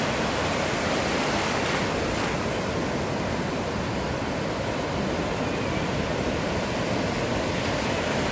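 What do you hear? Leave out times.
Ocean surf.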